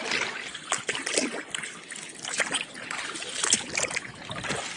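Kayak paddling: water dripping and trickling off the paddle blades, with small irregular splashes as the strokes go in.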